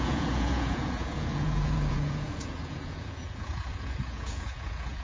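Shacman dump truck's diesel engine pulling away and driving past close by. The engine is loud at first with a steady low drone, then eases off a little past the middle.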